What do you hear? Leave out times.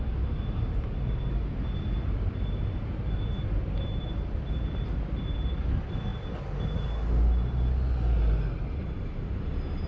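Busy city-street traffic: a steady low rumble of passing cars and buses.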